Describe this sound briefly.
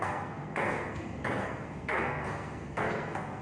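Table tennis rally.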